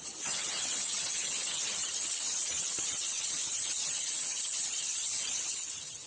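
Pigeon Deluxe aluminium pressure cooker whistling: steam hisses steadily out under its weight valve, starting abruptly just under a second in and fading out near the end. The whistle is the sign that full pressure has built inside as the mutton cooks.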